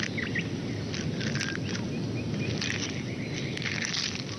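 Scratching and crackling of a malleefowl chick breaking out of its eggshell, buried in the incubation mound, over a low rumble, with a few short high chirps in the first half second.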